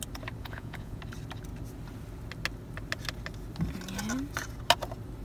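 Light clicks and taps of plastic takeaway-cup lids and a wooden stirrer being handled, with a sharper click about four and a half seconds in, over the steady low hum of a car cabin.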